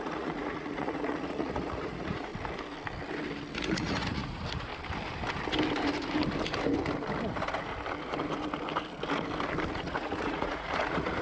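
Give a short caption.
Mountain bike rolling down a rocky, loose trail: tyres crunching over stones, with frequent knocks and rattles from the bike.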